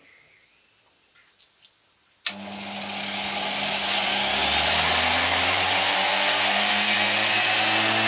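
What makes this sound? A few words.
rotary tool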